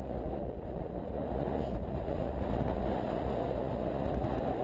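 Wind buffeting the microphone: a loud, steady, rumbling rush with no clear tone.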